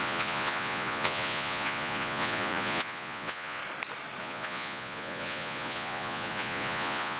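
Ice hockey rink ambience during play: a steady hiss of skates on the ice with several sharp clacks of sticks and puck, and faint voices in the arena.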